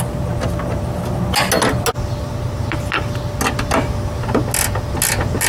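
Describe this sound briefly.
Ratcheting wrench clicking as it tightens a nut on a pop-up headlight motor's swing-arm shaft.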